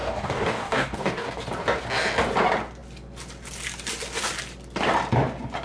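Cardboard packaging rustling and scraping as a plastic powerline adapter is pulled out of its box insert, with a few knocks as the adapter is set down on a wooden tabletop.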